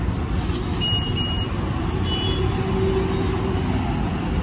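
Steady rumble of street traffic, with a few faint short high tones about one and two and a half seconds in.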